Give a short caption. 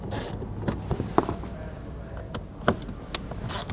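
Ratcheting screwdriver with a T15 Torx bit backing screws out of a plastic dash panel.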